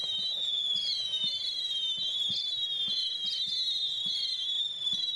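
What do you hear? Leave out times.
Firework battery (cake) firing.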